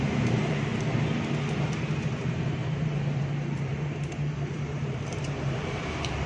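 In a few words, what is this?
mechanical hum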